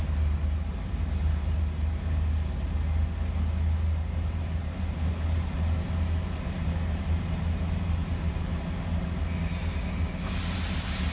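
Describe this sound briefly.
Locomotive's diesel engine running steadily as the train rolls along the track.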